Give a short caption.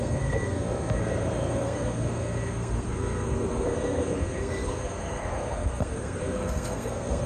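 Steady outdoor ambience.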